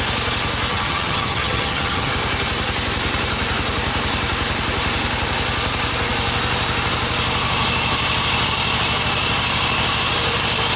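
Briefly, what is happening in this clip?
Sawmill band saw running steadily and cutting lengthwise through a timber slab, a continuous mechanical drone with a steady high tone from the blade.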